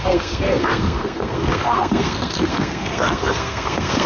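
Ice skate blades scraping and gliding over rink ice, with faint voices of other skaters and a few short clicks.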